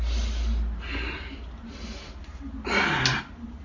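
A man breathing hard from exertion while doing slow pistol squats. There are three noisy breaths, the last and loudest about three seconds in.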